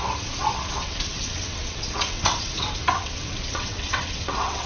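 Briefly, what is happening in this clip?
Minced garlic sizzling in hot oil in a pot as it fries toward golden brown, with a steady hiss and repeated scrapes and taps of a plastic spoon stirring it against the pot.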